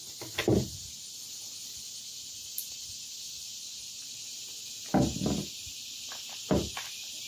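Handling noise from a rifle being worked by hand at a wooden table: a clunk about half a second in, a quick cluster of clunks around the middle, another clunk near the end, then a few light clicks.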